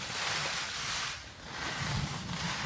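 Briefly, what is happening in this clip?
Skis scraping over snow with wind rushing across the microphone during a downhill run.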